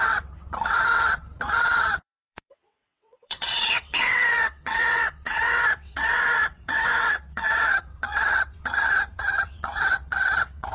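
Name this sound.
waterhen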